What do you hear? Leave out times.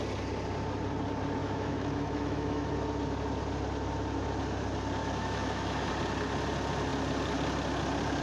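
Caterpillar diesel engine of a Ford LT9000-series truck idling steadily just after a cold start.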